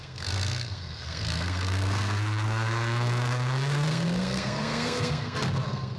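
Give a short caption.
Demolition derby car engines revving hard, their pitch climbing in long rises again and again, with short drops in between as the cars push and spin their wheels.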